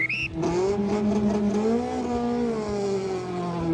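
Rally car engine held at high revs at the start line, its pitch rising a little then easing back as the driver works the throttle before the launch. A brief high chirp comes just after the start.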